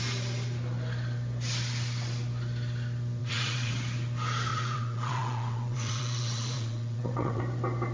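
A weightlifter taking sharp, forceful breaths through the nose and mouth, about four of them 1.5 to 2 seconds apart, as he braces under a heavy barbell before squatting. A strained voiced breath follows near the end as he starts down, over a steady low hum.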